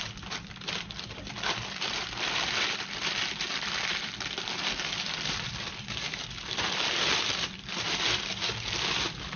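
Clear plastic parts bags crinkling and rustling as gloved hands open and handle them, a continuous crackle with short lulls.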